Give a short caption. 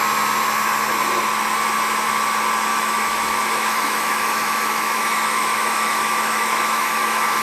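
Handheld heat gun switched on with a click, its fan spinning up to a steady blowing whine as it heats a cut vinyl record.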